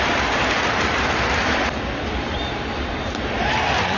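Ballpark crowd noise, a steady hiss-like din that drops a little about halfway through. Near the end a single sharp pop sounds as the pitch is swung through and caught: the baseball smacking into the catcher's mitt.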